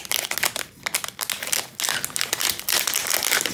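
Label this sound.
plastic bag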